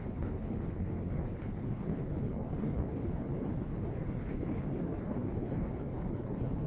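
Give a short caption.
ATV engine running steadily while the quad rides along a gravel trail, a loud, even drone with no let-up or change in revs.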